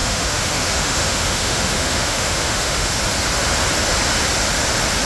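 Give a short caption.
Victoria Falls' falling water: a steady, even roar.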